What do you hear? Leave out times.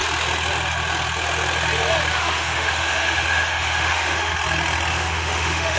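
Tractor engine running steadily, pulling a rotary tiller through the field.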